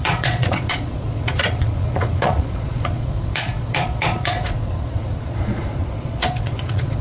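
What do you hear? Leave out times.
Ratchet wrench clicking in quick bursts of several clicks as lug nuts are spun and snugged onto a wheel hub, with a socket clinking against the nuts. Insects trill steadily behind.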